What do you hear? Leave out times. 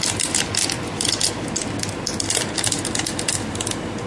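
Pokémon trading cards from a freshly torn-open booster pack being handled and slid against one another.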